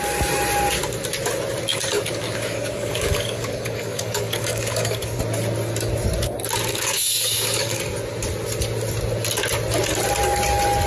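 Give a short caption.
Hollow plastic broom handles clattering and knocking together as they are handled and dropped into a sack, a string of irregular sharp clicks.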